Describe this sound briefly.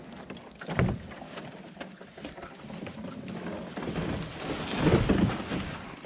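Plastic sit-on-top kayak being paddled: irregular swells of paddle splashing and water sloshing against the hull, with a few short knocks.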